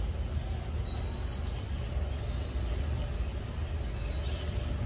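Steady high-pitched insect chorus, two thin ringing tones held throughout, over a low rumble, with a short rising chirp twice.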